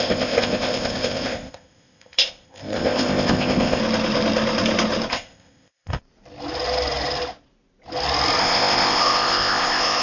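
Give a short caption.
Frister & Rossmann 202 electric sewing machine running and stitching through layered material, in four runs with short stops between them.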